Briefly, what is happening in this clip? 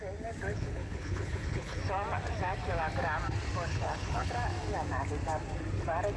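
Background voices of several people talking at some distance, over a steady low rumble.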